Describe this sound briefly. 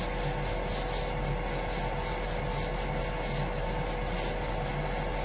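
Sanding the painted bilge of a boat's engine room: runs of quick, scratchy strokes over a steady hum.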